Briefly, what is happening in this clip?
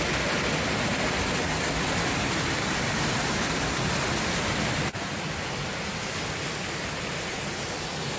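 Steady hiss of water running over rock from small waterfall cascades.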